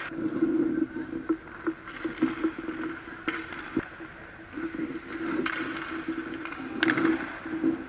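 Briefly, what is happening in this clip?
Hockey goalie's skate edges scraping and carving the ice in a series of short pushes and stops, with his leg pads sliding on the ice as he drops and recovers.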